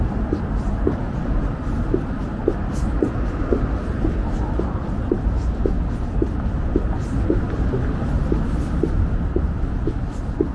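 Footsteps at a steady walking pace, about two steps a second, over a low background hum. A brief high tone sounds near the end.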